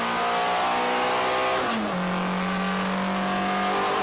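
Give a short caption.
Austin-Healey Sprite's four-cylinder BMC A-series engine heard from inside the stripped cockpit.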